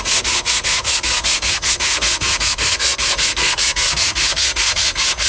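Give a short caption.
Hand sanding of cured body filler on a fiberglass boat hull with a long sanding block, a belt-sander sanding belt on a board, to fair the repaired chine. The block is pushed back and forth in quick, even strokes in two long runs, with a short pause between them.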